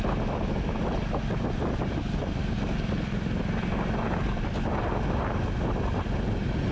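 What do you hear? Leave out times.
Motorcycle engine running steadily while under way, with wind rushing over the microphone.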